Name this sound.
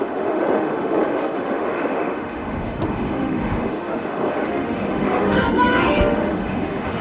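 rumble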